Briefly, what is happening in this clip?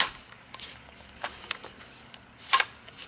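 Irregular sharp clicks and clacks from a Smith & Wesson M&P15 AR-15-style rifle being handled.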